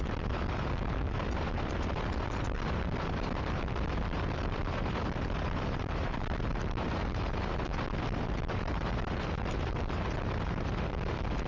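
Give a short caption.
Motorboat running at speed, its engine noise mixed with steady wind buffeting the microphone and the churning wake; loud and unbroken throughout.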